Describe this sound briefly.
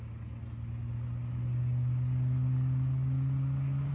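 Cummins diesel in a 1993 Ford F-350, running at full load on a truck pull with its FMW S467.7 turbo. The engine note climbs slowly.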